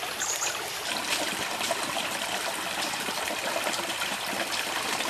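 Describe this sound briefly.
Shallow rocky forest stream trickling, a steady water sound.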